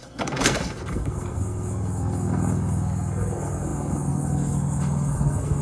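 A door clicks open about a second in, then a steady low mechanical hum runs on without change.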